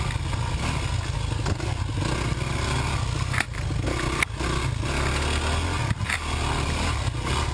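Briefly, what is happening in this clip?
Dirt bike engine running loudly and steadily under riding load, with sharp knocks and rattles several times as the bike hits bumps.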